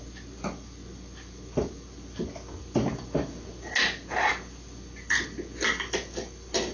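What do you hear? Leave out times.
Kitchen handling sounds: a plastic blender jug and a plastic funnel knocked and set down on a countertop, with scattered clicks and clinks as a smoothie bottle is handled.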